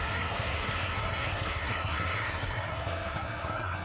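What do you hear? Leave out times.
Amtrak diesel passenger trains, hauled by GE Genesis locomotives, passing close by one after another. There is a low diesel engine hum and rushing wheel-on-rail noise with some clickety-clack.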